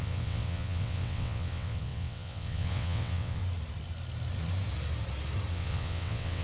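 1996 Dodge Ram 1500's 5.2-litre Magnum V8 running rough at about 1600 RPM once warm, with its fuel injectors clicking. The engine note sags briefly twice near the middle. This is the warm-engine rough running and misfiring that comes with the truck's P1391 camshaft/crankshaft position signal code.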